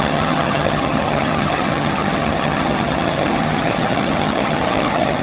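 Shallow stream babbling steadily over rocks and small rapids.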